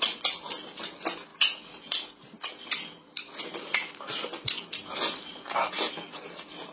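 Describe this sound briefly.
Close-up eating sounds of a person chewing fried chicken with an open mouth: irregular wet smacks and clicks.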